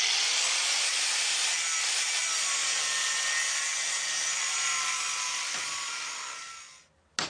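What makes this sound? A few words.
cutoff wheel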